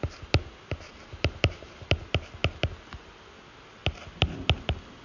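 Stylus tapping and clicking on a tablet screen as a word is handwritten: a string of short, faint, sharp taps, about three or four a second, with a pause of about a second a little past halfway.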